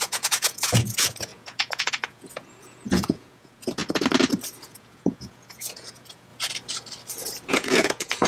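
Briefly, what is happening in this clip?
Metal parts of an antique brace-wrench multi-tool being taken apart by hand: scattered clicks, clinks and knocks of metal fittings twisted, pulled and set down on a wooden bench.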